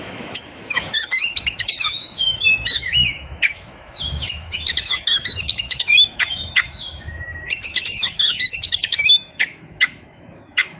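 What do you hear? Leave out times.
Oriental magpie robin singing.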